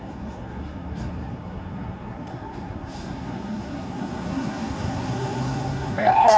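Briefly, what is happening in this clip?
Steady city street traffic noise.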